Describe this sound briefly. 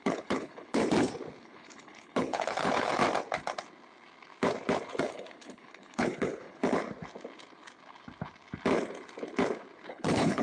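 Aerial fireworks shells bursting in quick succession.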